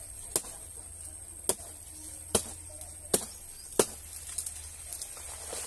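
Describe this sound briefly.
Machete chopping into a banana plant's trunk.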